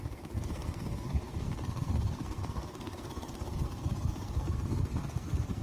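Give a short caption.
Wind buffeting the microphone: an uneven low rumble that swells and drops with the gusts.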